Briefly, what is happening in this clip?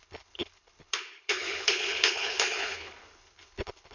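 Hammer blows on metal, knocking a seal out of a THM-125C transmission. About a dozen sharp, ringing strikes, mostly in pairs.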